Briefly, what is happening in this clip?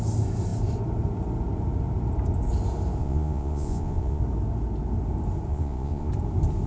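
Steady low rumble of a car's engine and tyres on the road, heard from inside the cabin while driving. A few brief faint hisses come and go over it.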